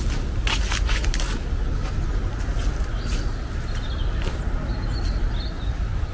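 Footsteps of a person walking, mostly in the first half, over a steady low rumble, with a small bird chirping faintly a few times midway.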